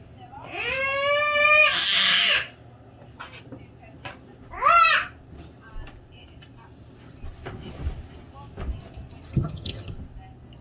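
A young child crying out twice: a long, loud, high wail that rises and falls about half a second in, then a shorter high cry about four and a half seconds in.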